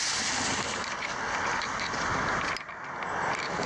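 A car passing close by on a wet road, its tyres hissing on the damp surface, dying away about three seconds in; then another vehicle's tyre noise building near the end.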